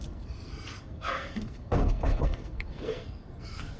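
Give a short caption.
A man's strained, breathy gasps and grunts of pain, mixed with scuffs and thumps.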